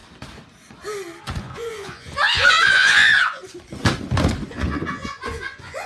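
A child screams shrilly for about a second near the middle, among short vocal yelps and a few knocks and thuds like a door banging or feet on the floor.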